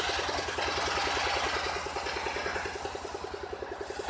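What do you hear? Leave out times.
Engine-driven circular saw of a mobile sawmill running steadily.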